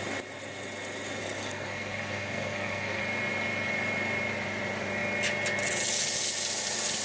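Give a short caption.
Bench belt sander running, with a linen micarta knife handle and its G10 liners pressed against the abrasive belt to shape it: a steady motor hum under a grinding hiss that rises and falls with the pressure.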